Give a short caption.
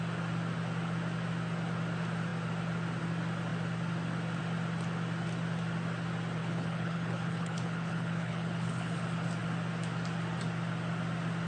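Laminar flow hood blower running: a steady low hum under an even rush of air.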